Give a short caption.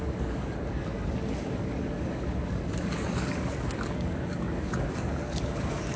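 Seaside ambience of wind and water against a concrete breakwater, with a steady low engine hum.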